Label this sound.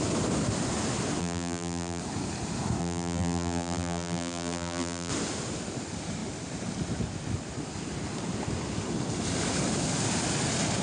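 ocean waves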